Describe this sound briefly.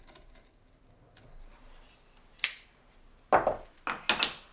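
Masking tape being pulled off the roll, torn and pressed onto wooden pieces: a series of short rips of varying length.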